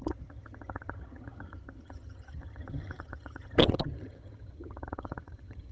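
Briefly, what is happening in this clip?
Water heard through a camera held underwater.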